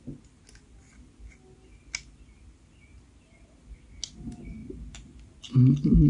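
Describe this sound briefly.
Small plastic clicks and taps from handling a car key fob's plastic shell as the back cover is fitted and pulled apart.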